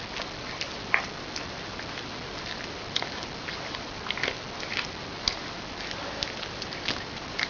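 A cat chewing and crunching a mouse: irregular small crunches and clicks as it bites through it, over a steady background hiss.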